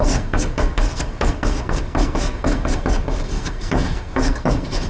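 Chalk writing on a blackboard: a quick, irregular run of short taps and scratches as characters are stroked out.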